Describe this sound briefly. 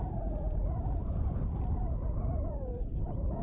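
Wind buffeting an outdoor microphone, a heavy low rumble, with a steady tone that wavers slowly up and down in pitch throughout.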